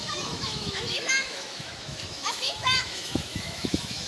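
Children's voices shouting and playing, with two bursts of high, rising calls in the middle; a few low knocks near the end.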